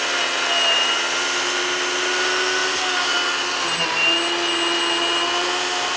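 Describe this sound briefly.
Ryobi One+ 18V HP brushless 10-inch cordless chainsaw cutting through a tree stump: a steady electric motor whine with the chain rasping through the wood.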